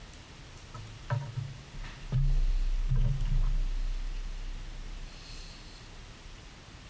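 Handling noise on the camera: a few dull knocks and a low rumble as a hand grips and moves it, with a few light clicks from small items being handled.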